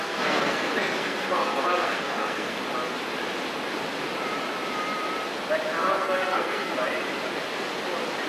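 Rushing whitewater on an artificial slalom course, a steady noisy rush, with faint voices calling now and then.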